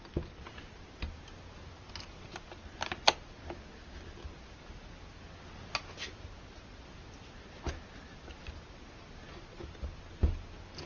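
Scattered light clicks and taps of small plastic and metal parts being handled and fitted on a Shindaiwa 300S chainsaw's carburetor and choke linkage. The sharpest click comes about three seconds in, and there are two duller knocks near the end.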